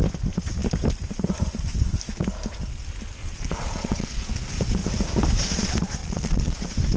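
Mountain bike clattering over a rough dirt trail at speed: a fast, uneven run of knocks and thuds as the tyres and bike rattle over roots and bumps, heard through a helmet-mounted camera.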